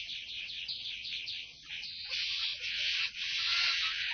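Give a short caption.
Small birds chirping and twittering: a quick run of high chirps.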